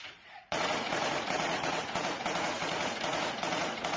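Automatic small-arms gunfire: a few separate shots, then, under a second in, a long unbroken stretch of rapid fire that keeps going for more than three seconds.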